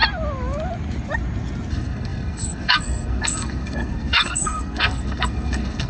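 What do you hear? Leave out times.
A dog yelping and whining in short, high cries.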